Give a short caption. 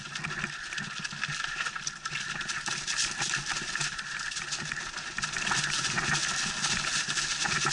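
Mountain bike ridden fast downhill over a leaf-and-rock forest trail: continuous tyre noise over leaves and dirt, with many short knocks and rattles from the bike hitting roots and stones.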